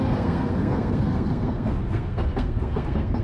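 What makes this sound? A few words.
freight train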